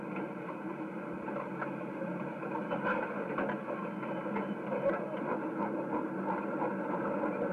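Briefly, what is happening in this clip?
Steam train pulling away, a continuous noisy rumble with many small irregular clanks, on a thin, lo-fi recording.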